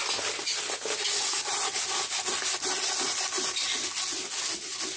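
Rolled diamond painting canvas being unwrapped and unrolled by hand: continuous rubbing and rustling with small scrapes and clicks.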